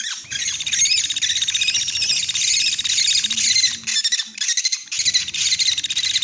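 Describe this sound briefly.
Pygmy woodpecker ('pelatuk beras') calls from a bird-trapping lure recording: a dense, high, rapid chattering that runs on without pause.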